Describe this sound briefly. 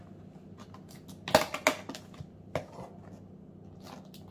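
A knife cutting at the lid edge of a small plastic tub, with about five sharp plastic clicks and scrapes as the blade catches and the tub is handled.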